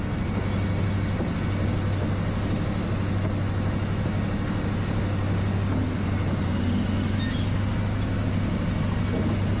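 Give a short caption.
Caterpillar D11 bulldozer's V8 diesel engine working as the dozer trims loose dirt with its blade.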